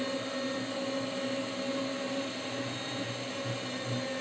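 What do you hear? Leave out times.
Electric meat grinder running steadily under load, its motor humming at a constant pitch as it forces kibbeh dough through the grinding plate.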